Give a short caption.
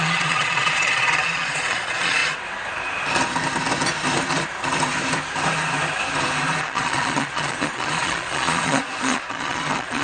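Wood lathe running while a hand-held turning tool cuts a spinning wooden cylinder: a steady motor hum under a continuous, irregular scraping of the tool shaving the wood.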